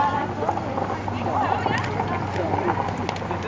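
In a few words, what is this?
horse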